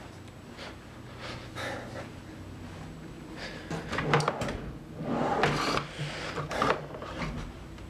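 End-table drawer sliding open and shut: several scraping slides and knocks in a small room, loudest about four and a half to six and a half seconds in.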